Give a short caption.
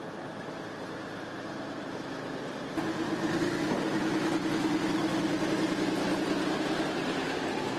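Tracked military vehicle on the move.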